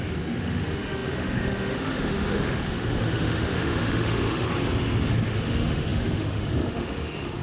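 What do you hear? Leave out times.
Twin Pratt & Whitney JT15D turbofans of a Cessna Citation 501 at takeoff power during the takeoff roll.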